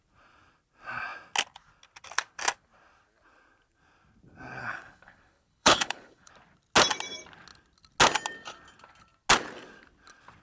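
A Stoeger M3K 12-gauge semi-automatic shotgun fires four shots, a little over a second apart, in the second half. A metallic ring follows the second and third shots, from steel targets being hit. Before the shots come clicks and clatter of the shotgun being handled.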